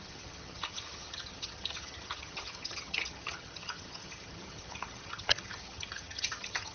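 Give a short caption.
English bulldog puppy chewing and gnawing a bone: irregular short clicks and scrapes of teeth on the bone.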